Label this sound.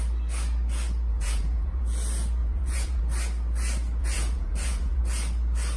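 scrub brush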